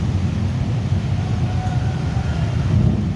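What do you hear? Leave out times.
Steady, loud low rumble of background noise.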